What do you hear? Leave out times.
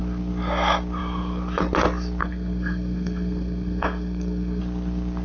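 Bubble gum being blown with two breathy puffs.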